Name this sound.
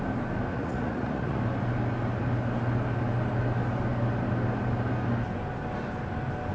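rumble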